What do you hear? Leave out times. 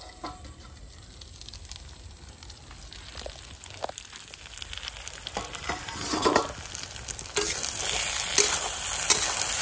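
Snail meat and spices sizzling loudly in an iron wok, a metal spatula scraping and clicking against the pan as it is stirred.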